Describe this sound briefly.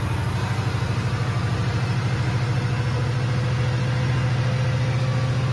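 Train locomotive running steadily at close range.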